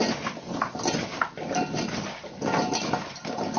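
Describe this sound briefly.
Hands tossing raw cut potato pieces with spices in a stainless-steel bowl: an irregular run of wet rustling and small clacks of the pieces against each other and the metal.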